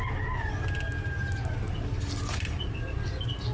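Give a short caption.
Aluminium foil and a paper fries carton crinkling as the food is handled, in short scattered rustles, over a low steady hum.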